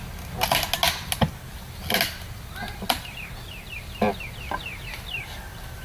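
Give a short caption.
Scattered sharp knocks of a hand tool striking the tree trunk at its chainsaw cut.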